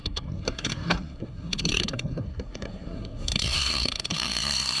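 Fishing reel working against a hooked fish: rapid clicking and ratcheting, then a steady high buzz from about three and a half seconds in, over a low rumble of wind and water on the microphone.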